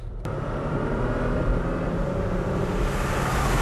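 Magnuson-supercharged 3.5-litre V6 of a Toyota Tacoma pulling under hard acceleration, its engine note coming in suddenly about half a second in and building in loudness. Near the end a rush of tyre and wind noise joins it as the truck goes by.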